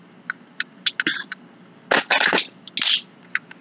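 A perfume box and its packaging being handled and opened to take the bottle out, giving an irregular string of short clicks and crackles, with a busier cluster a little past halfway.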